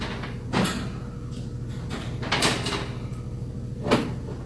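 Liquid lip gloss being applied: the doe-foot wand stroked over the lips, making four short, soft swishing strokes spread over a few seconds, above a steady low hum.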